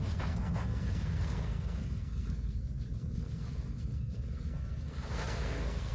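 Cat purring steadily as it is stroked, a low continuous purr, with wind on the microphone and surf behind.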